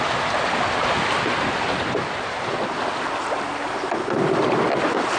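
Wind and choppy water splashing around a small fishing boat, a steady rushing hiss. A few sharp clicks or knocks stand out, one early on and a short cluster about three and a half to four and a half seconds in.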